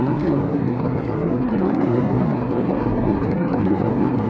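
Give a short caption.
Nissan Micra K12 heard from inside its cabin, the engine revs rising through the gears.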